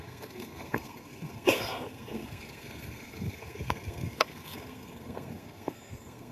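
Scattered light clicks and steps of a husky being walked on a leash over pavement, with one short, louder cough-like burst a little over a second in.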